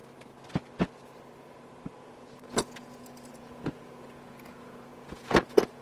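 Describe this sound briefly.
Wooden blocks and a clamp being handled on a wooden workbench: scattered separate knocks and clicks as pieces are set down and worked.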